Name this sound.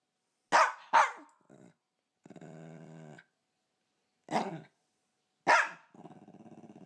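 dog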